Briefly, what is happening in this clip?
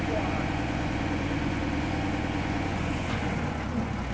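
John Deere backhoe loader's engine running steadily.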